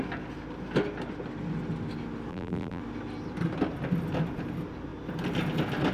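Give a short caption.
Caterpillar backhoe loader's diesel engine running steadily while the rear backhoe bucket digs and scrapes through broken concrete rubble.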